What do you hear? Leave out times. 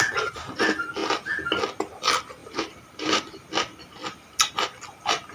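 A person chewing crunchy raw vegetables and omelette close to the microphone.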